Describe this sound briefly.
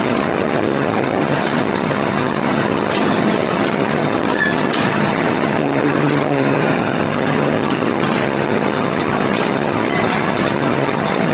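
Steady background murmur of indistinct voices and room noise in an ice arena.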